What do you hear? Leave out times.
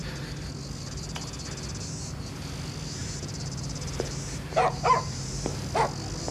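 Crickets chirring steadily.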